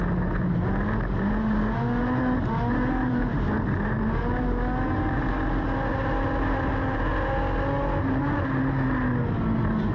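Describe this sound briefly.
Dirt-track race car's engine heard from inside the cockpit.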